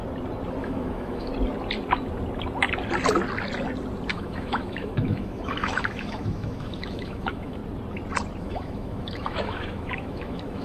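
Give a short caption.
Double-bladed paddle strokes on calm river water, with water splashing and dripping off the blades in many small, irregular splashes, over a steady low hum.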